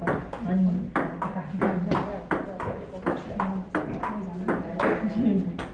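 Table-tennis rally: the ball clicking sharply off the paddles and table in a steady back-and-forth rhythm, about three hits a second.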